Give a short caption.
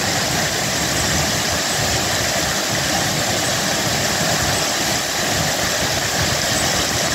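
A shallow stream running over stones, a steady rushing, with an uneven low rumble underneath.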